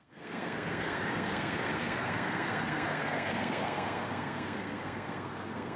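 A steady rushing noise that cuts in suddenly just after the start and holds even throughout.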